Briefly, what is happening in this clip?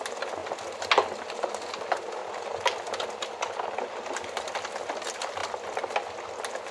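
Wood fire crackling on a fireplace grate: a steady soft hiss full of small crackles, with a handful of sharper, louder pops scattered through.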